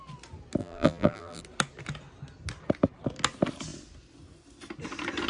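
Vacuum cleaner motor spinning down after being switched off, its whine falling in pitch and fading out about half a second in. Then a run of sharp plastic clicks and knocks as the clear dust cup is handled, and a rustling near the end as the dirt is dumped out of it.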